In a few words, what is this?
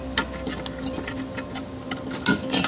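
CPU cooler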